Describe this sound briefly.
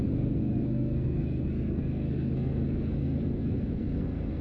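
Triumph Scrambler 900's parallel-twin engine pulling away under acceleration.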